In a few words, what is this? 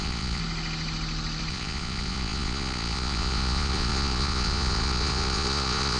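tractor engine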